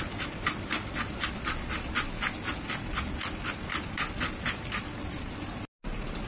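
Hand-twisted pepper mill grinding over the pan, its mechanism clicking at about four clicks a second for five seconds or so, then stopping.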